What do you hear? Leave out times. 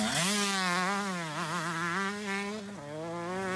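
Several motocross bike engines revving hard on a dirt track, their pitch rising and falling over and over as the riders open the throttle and shift, with the sounds of more than one bike overlapping.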